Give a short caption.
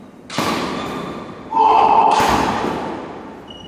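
Badminton doubles rally: sharp racket-on-shuttlecock hits and thuds of players' feet on the wooden court, four separate strikes with a long echo in the large hall.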